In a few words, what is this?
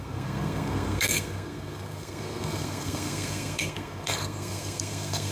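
fork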